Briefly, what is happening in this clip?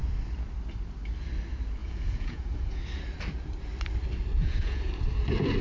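BMX bike riding on skate-park ramps and concrete, with scattered sharp knocks and clatters from the wheels and landings under steady wind on the microphone. A voice gives several drawn-out high-pitched shouts that rise and fall in pitch.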